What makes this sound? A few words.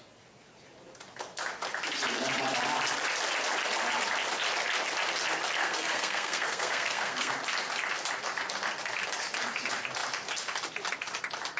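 applause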